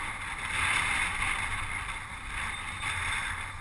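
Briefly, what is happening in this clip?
Wind rushing over the microphone, with tyre and road rumble, from a road bicycle riding in a pack of racers.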